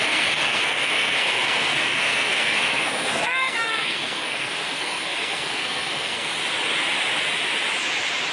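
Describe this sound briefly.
Very heavy rain falling steadily, a dense unbroken hiss of water.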